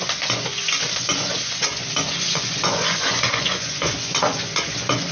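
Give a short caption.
Curry leaves and green and dried red chillies sizzling in hot coconut oil, with many sharp spitting crackles over a steady hiss, while a perforated metal spatula stirs and scrapes them around the pan.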